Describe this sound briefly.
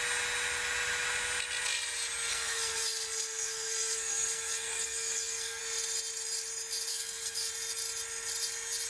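Dremel rotary tool with a diamond bit spinning up and grinding into a broken bolt.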